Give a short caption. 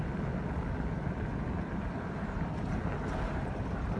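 Steady road noise of a car travelling at highway speed, heard from inside the vehicle, with wind rumbling on the microphone.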